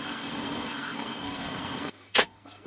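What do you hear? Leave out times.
Metal lathe running steadily while turning down a steel bulldozer track pin.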